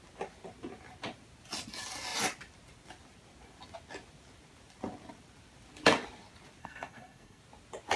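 Small cardboard blind box being handled and pried open by hand: scattered light taps and scrapes of the flaps, a brief rustle about one and a half seconds in, and a sharp tap about five and a half seconds in.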